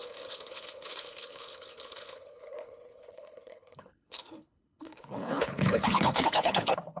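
Plastic battery-powered Lightning McQueen toy stunt car with its small electric motor running and wheels spinning free in the air: a steady whir with a hiss. About five seconds in, it rattles and clatters loudly for nearly two seconds as it drives and tumbles on a wooden tabletop.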